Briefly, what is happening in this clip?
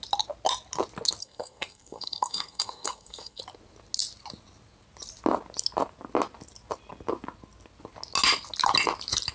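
Close-up mouth sounds of a person chewing and crunching food, in irregular clusters of crackly bites with short pauses.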